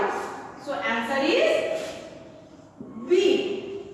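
A woman speaking in short phrases with pauses between them.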